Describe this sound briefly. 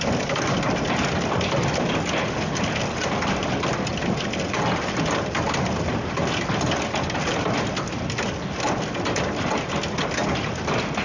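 Hailstones pelting a shingle roof and concrete driveway in a dense patter of small impacts.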